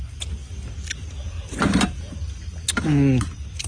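Metal spoons clicking against plates as two people eat, with mouth and eating noises. A short hummed "mm" about three seconds in. A steady low hum runs underneath.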